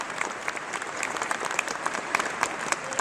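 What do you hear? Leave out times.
Audience applauding.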